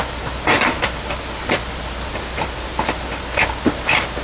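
A man chewing a mouthful of burger close to the microphone: faint, irregular mouth clicks and smacks.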